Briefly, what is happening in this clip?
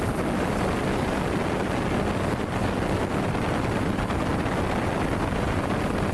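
Motors and propellers of a remote-controlled hovering aircraft carrying the camera, a loud, steady whir heard from on board with wind rushing over the microphone.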